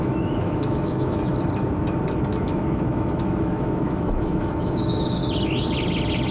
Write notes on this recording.
fresh spring day, noise of chairlift motor, wind-whipped ropes of flagstaffs, singing birds, tourists, the city, the country & me: may 6, 2011